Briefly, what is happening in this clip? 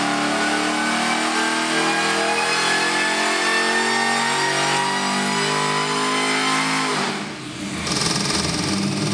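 Whipple-supercharged Chevrolet LS V8 running on an engine dyno, first steady at about 2,200 rpm.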